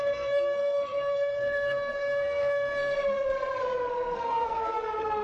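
Chicago Wolves' 2012–15 hockey goal horn sounding one long, loud blast; its pitch holds steady, then slowly sinks over the last few seconds.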